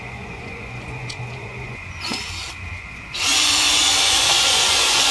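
Cordless drill driving a screw into a wooden frame board: a brief blip about two seconds in, then the motor runs steadily from about three seconds in.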